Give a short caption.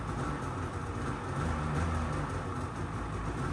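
Polaris Indy VR1 850 snowmobile's 850 two-stroke twin starting through its stock exhaust.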